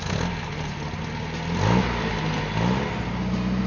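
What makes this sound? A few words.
car engine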